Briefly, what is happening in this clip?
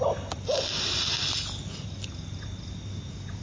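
An owl hooting at night.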